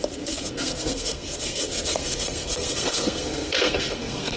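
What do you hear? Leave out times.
A stiff-bristled brush scrubbing the RAM slots of a laptop motherboard: a faint, dry rubbing made of many quick short strokes.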